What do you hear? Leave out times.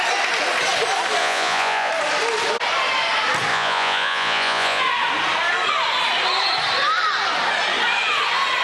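Basketball game sounds in a gym: a ball bouncing on the hardwood floor under a steady mix of spectators' and players' voices.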